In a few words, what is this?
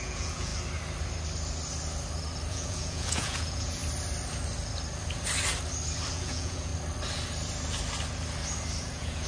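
insects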